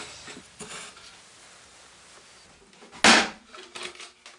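A single loud, sharp knock of wood on wood about three seconds in, with a short low ring after it. Soft taps and handling sounds from pine boards and nails come before and after it.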